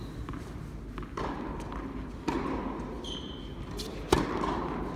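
A tennis ball bounced on a hard court a couple of times, then struck hard by a racket on a serve about four seconds in, the loudest sound.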